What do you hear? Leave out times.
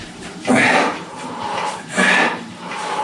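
A person breathing hard from exertion while holding a prone back-strengthening exercise.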